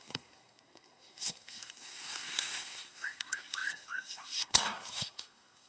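Three-week-old Jack Russell terrier mix puppy whimpering: a quick run of short, high squeaks about halfway in. Scattered clicks and knocks around it, the loudest a sharp knock shortly after the squeaks.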